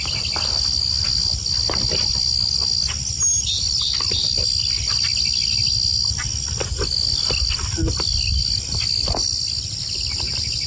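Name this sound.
insects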